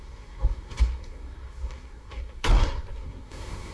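A house's front door is pushed shut with one loud thud about two and a half seconds in. A few soft knocks come before it.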